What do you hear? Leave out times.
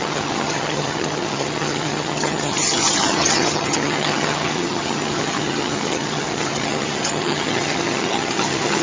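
Jet ski engine running steadily with a faint hum, over rushing water.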